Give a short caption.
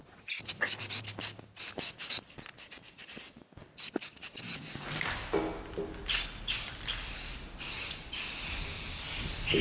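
Aerosol spray paint can hissing in many short spurts.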